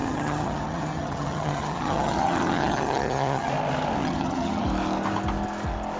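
Two drag-racing cars' engines running hard at full throttle down a drag strip, their pitch climbing steadily, then dropping sharply about four seconds in at an upshift before climbing again.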